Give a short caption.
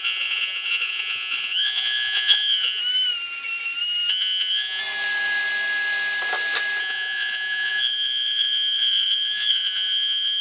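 Metabo table saw running.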